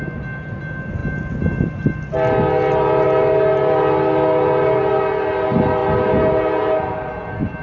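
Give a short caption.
Multi-chime air horn of a CSX freight locomotive set, a GP40-2 with a road slug, sounding long chord blasts for a grade crossing over the low rumble of the approaching diesel train.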